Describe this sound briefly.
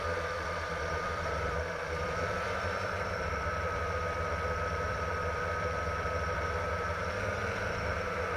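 Blade 350 QX quadcopter's brushless motors and propellers whining steadily as heard from the GoPro mounted on it, the pitch wavering up and down with the throttle, over a low rumble.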